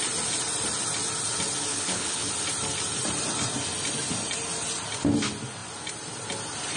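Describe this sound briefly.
Kitchen tap running steadily into a stainless steel sink while blanched duck pieces are rinsed in a steel pot.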